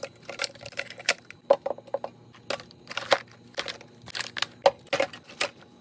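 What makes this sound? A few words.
pouring and cans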